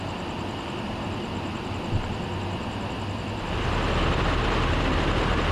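Steady low vehicle and engine rumble with no voices, stepping up louder about three and a half seconds in; a single short knock about two seconds in.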